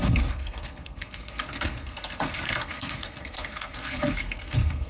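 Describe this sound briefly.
Reed matting rustling and clattering against wooden roof beams as it is unrolled and pushed into place. Irregular knocks and rattles.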